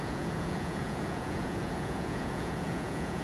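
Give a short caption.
Tugboat's Niigata marine diesel engine running steadily, a loud, even drone with no let-up.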